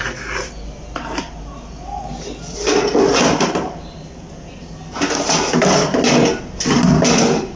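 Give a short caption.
Handling noises.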